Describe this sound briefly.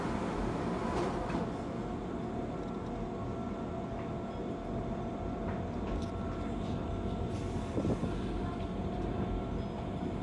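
Train running along the track.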